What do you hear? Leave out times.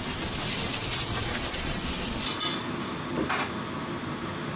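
Kitchen clatter of utensils and cookware: several separate sharp metal knocks and clinks.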